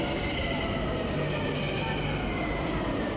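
Suburban train coming into an underground station: a steady rail rumble echoing under the roof, with a whine that falls slowly in pitch as the train slows.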